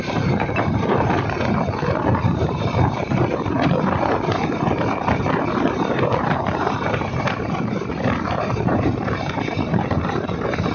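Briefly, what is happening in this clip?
Wind buffeting the microphone of a moving vehicle, with the rumble of the vehicle on the road: a constant rushing noise, heaviest in the low range, with no clear engine note.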